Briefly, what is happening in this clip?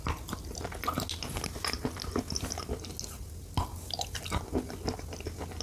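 A person biting and chewing white, chalk-like blocks coated in a thick brown paste, with sharp, irregular crunches.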